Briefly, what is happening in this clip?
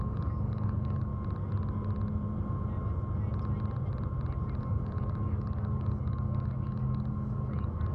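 Ferry's engines running with a steady low drone heard inside the passenger cabin, with a thin steady whine above it.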